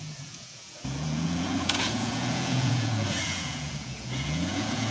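Maruti Suzuki Omni van's small three-cylinder petrol engine revving up and down under load as the stuck rear-wheel-drive van strains to climb out of the field. It picks up sharply about a second in.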